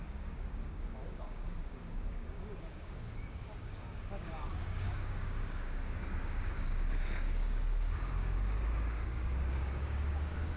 Walking across the different streets, From the pedestrian street with tourists, Traffic Sound, Motorcycle sound
Binaural recordings, ( Proposal to turn up the volume )
Zoom H4n+ Soundman OKM II
15 February 2014, 17:23